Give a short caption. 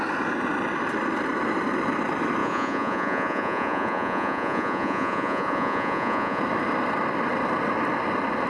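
LSO 618/619 pressurized gasoline camping stove burning at full valve with a loud, steady rushing noise.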